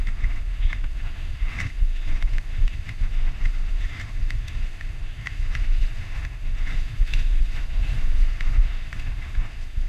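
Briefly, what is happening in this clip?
Mountain bike riding a dirt forest singletrack: a steady rumble of wind buffeting the camera microphone, with tyre noise on dirt and scattered knocks and rattles as the bike goes over bumps.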